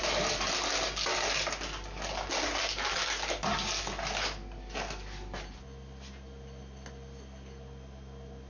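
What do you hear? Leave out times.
Parchment paper crackling and rustling as it is folded and pressed into a baking pan, with frequent knocks and clatter from the pan being handled.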